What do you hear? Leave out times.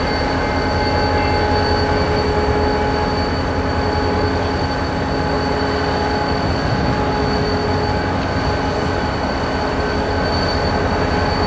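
Diesel locomotives running in a rail yard as the Rocky Mountaineer passenger train moves slowly past.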